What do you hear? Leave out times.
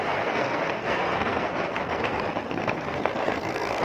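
Booming wind buffeting on the microphone of a camera mounted on the licence-plate holder of a Yamaha R15 sport motorcycle ridden at speed; a steady, loud rush.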